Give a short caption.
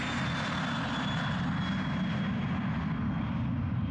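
Cessna Citation Excel/XLS business jet's two rear-mounted Pratt & Whitney Canada PW545 turbofans at takeoff power as it rolls past and lifts off: a loud, steady rumble with a high fan whine that slides slightly down in pitch as the jet goes by.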